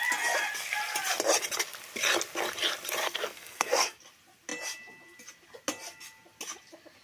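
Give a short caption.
Sliced onions sizzling in hot oil in a large metal kadai as a steel spatula stirs and scrapes them against the pan, with frequent clinks.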